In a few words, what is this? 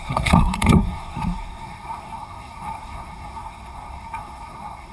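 motorcycle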